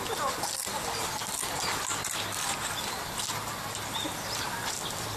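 Giant panda chewing bamboo stalks: scattered sharp cracks and crunches at irregular intervals, over a steady low background hum.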